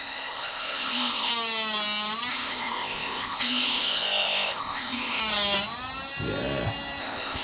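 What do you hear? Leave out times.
Small cordless rotary tool running against the hem of denim jeans to fray and distress it, its high motor whine repeatedly dipping in pitch as the bit bites into the fabric and rising again as it is eased off.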